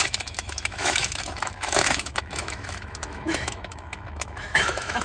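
Crinkling of a Ruffles potato-chip bag being handled, a dense run of crackles and rustles.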